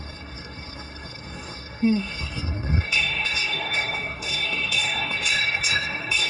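Cowbells on grazing cattle ringing and clanking, several overlapping bell tones struck again and again, starting about three seconds in. Before that, only a faint steady high tone over quiet outdoor background.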